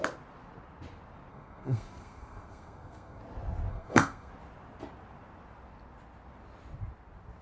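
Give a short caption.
Practice swings with a golf driver over a tee peg on a range mat: each swing goes with a quick whoosh and a sharp click as the clubhead clips the tee peg.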